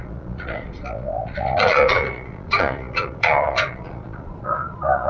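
Spotted dove cooing, soft low notes, with several loud, sharp noisy sounds about one and a half to three and a half seconds in.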